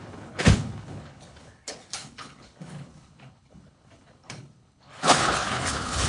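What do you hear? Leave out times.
A few light clicks and knocks of work on the ignition.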